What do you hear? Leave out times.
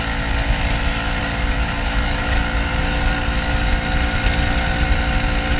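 Snowmobile engine running steadily under way, heard from the rider's seat, over a constant rushing noise.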